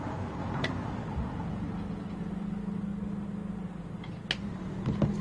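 A few faint, sharp clicks and taps of things being handled on a table, over a low steady hum that sets in about one and a half seconds in.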